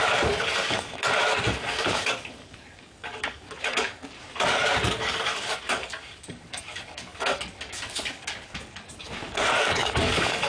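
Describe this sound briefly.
Small engine of a 2 hp garden tiller being cold-started.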